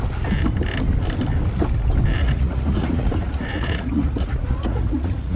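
Wind buffeting the microphone aboard a small rowing boat on choppy lake water. A short high tone recurs about every second and a half.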